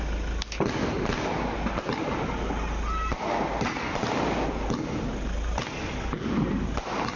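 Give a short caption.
Diwali fireworks and firecrackers going off: many sharp bangs and crackles in quick succession.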